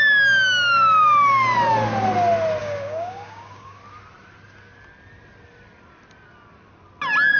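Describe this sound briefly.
Fire truck sirens.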